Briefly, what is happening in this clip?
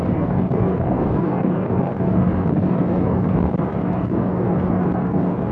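Honda CBR650R's inline-four engine running at a steady, unchanging pitch while cruising, with a steady rush of wind and road noise.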